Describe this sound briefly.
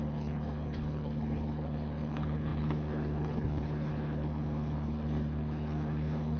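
Mazda Roadster's four-cylinder engine running under way with road noise.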